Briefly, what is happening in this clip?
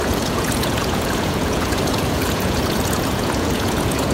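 Shallow creek water running steadily over stones and through a small gold-prospecting sluice box.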